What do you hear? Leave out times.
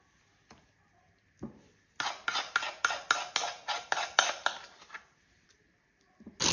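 A metal spoon clicking and scraping against a ceramic dish as guacamole is spooned in.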